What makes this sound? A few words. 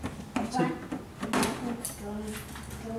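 door trim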